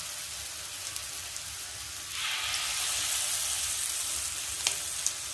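Flour-battered shrimp deep-frying in hot oil in a wok, a steady sizzle that grows louder about two seconds in as another shrimp goes into the oil. A couple of light clicks near the end.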